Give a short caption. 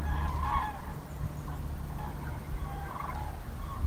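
A migrating flock of common cranes calling overhead in flight: many overlapping trumpeting calls without a break.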